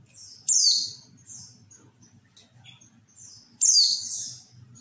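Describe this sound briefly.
Female white-eye (pleci) calling.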